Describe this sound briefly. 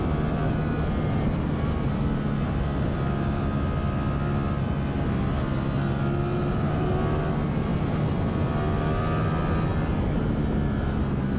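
2021 Ducati Streetfighter V4's 1103 cc V4 engine running under load while riding through bends, the revs holding fairly steady with small rises and drops in pitch as the throttle opens and eases.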